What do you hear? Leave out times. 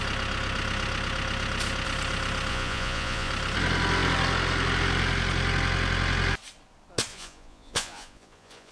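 Compact tractor engine idling steadily. Its sound shifts slightly several times.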